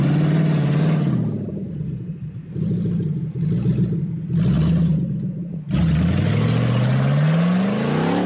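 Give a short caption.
Lexus 1UZ-FE 4.0-litre V8 in a rear-wheel-drive Mitsubishi Pajero, revved hard again and again while the vehicle spins donuts on dirt, its pitch climbing and falling with each burst.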